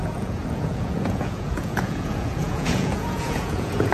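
Small wheels of a rolling suitcase running over concrete pavement: a steady low rumble with a few faint clicks.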